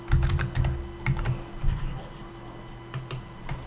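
Keystrokes on a computer keyboard, typed in short irregular runs, with a pause of about a second in the middle.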